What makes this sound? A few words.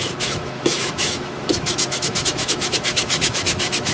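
sanding block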